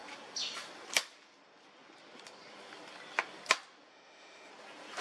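Three sharp clicks: one about a second in, then two close together a little past the middle. Brief high-pitched sounds come shortly before the first click and again near the end.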